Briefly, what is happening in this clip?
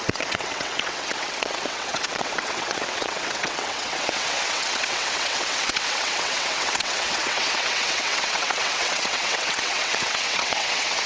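Heavy rain pelting a tarmac path and the leaves overhead.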